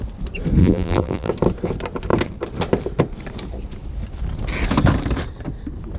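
Irregular clicks and rattles of a strap being unfastened and stored camping gear being shifted inside an RV pass-through storage compartment, with a short rustle about five seconds in and wind rumbling on the microphone.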